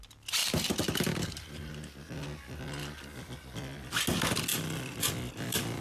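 Beyblade spinning tops launched one after the other into a plastic stadium dish, spinning and scraping on the plastic, with repeated sharp clacks as the two tops strike each other. The clatter comes in a cluster about half a second in, then again from about four seconds on, loudest near the end.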